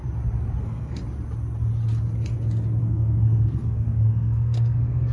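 A steady low engine hum, like a car idling close by, with a few faint clicks over it.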